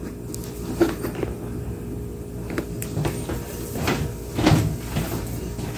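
A few faint, short knocks and rustles of handling, the loudest near the end, over a steady low room hum.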